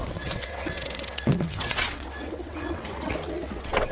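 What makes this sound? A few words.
man's voice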